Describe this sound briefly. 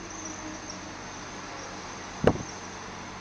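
Steady road traffic, cars passing on a wet road.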